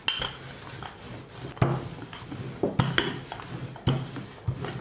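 Wooden rolling pin rolling out a sheet of yeast dough on a silicone baking mat, with five dull knocks about a second apart between the rolling strokes.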